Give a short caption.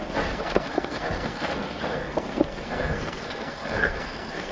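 Mountain bike ridden down a trail: steady wind noise on the microphone and tyre rumble, with frequent short knocks and rattles from the bike over bumps.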